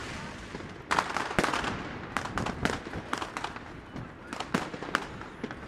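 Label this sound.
fireworks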